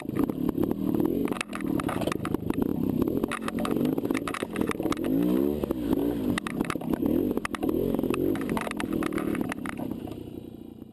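Trials motorcycle engine running and revving up and down as the bike picks its way over rough ground, with frequent sharp knocks. The sound fades out near the end into silence.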